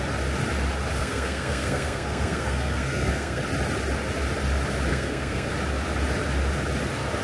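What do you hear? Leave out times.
Water taxi under way: a steady rush of wind and water against the microphone over a low, even rumble from the boat.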